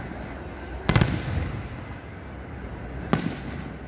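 Aerial fireworks going off: a loud cluster of bangs just over a second in and another sharp bang a little after three seconds.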